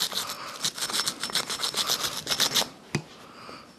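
A small brush scrubbing carbon fouling off an AR-15 bolt carrier group in rapid back-and-forth strokes that stop near three seconds in, followed by a single short knock.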